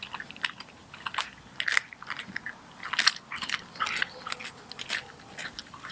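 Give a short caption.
A Doberman chewing a whole raw chicken with the feathers on, with sharp, irregular crunches as it bites through the bird's bones.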